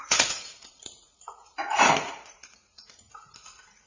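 A cooking spoon clinking and scraping against a pot while onions and green chillies are stirred in oil: two louder clinks, about half a second and two seconds in, with lighter taps between.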